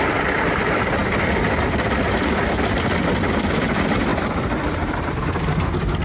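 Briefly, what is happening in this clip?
Ryko SoftGloss MAXX soft-touch automatic car wash heard from inside the car's cabin: water spray and cloth brushes scrubbing over the windshield, over a low steady hum.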